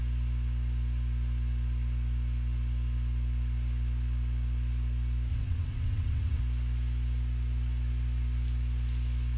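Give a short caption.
Steady low electrical mains hum from the recording, an unchanging buzz with no other sound standing out.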